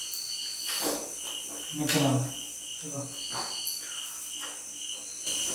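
Cricket chirping steadily, about two to three chirps a second. A brief low sound about two seconds in is the loudest thing.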